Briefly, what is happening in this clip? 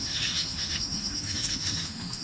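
Insects chirring in a steady, high-pitched pulsing trill that breaks off briefly a few times, with a couple of short rising chirps over it.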